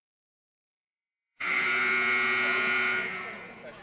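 Silence, then a gymnasium scoreboard buzzer comes in suddenly with one steady, buzzy tone held for about a second and a half, fading away in the gym's echo.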